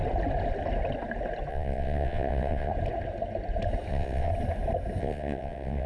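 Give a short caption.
Underwater sound through a waterproof camera housing: a steady muffled rush and rumble of moving water.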